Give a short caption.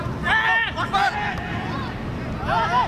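Footballers shouting to one another on the pitch in several loud, high-pitched bursts, over a steady low rumble.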